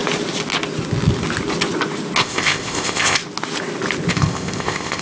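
A paper instruction booklet being handled and its page turned, rustling and crinkling, with scattered small clicks and two sharper clicks near the middle.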